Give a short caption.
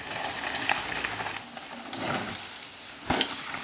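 Mountain bike ridden fast along a dirt trail: tyres rolling over dirt and roots, with the bike clattering and rattling.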